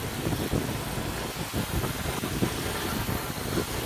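Snow blower engine running steadily, with irregular low thumps over it.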